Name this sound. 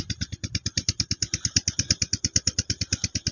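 diesel engine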